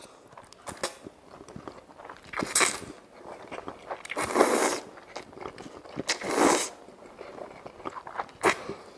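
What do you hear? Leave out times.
Close-up eating sounds of chicken noodles: noodles being slurped in several short bursts, with wet chewing and crunchy bites in between.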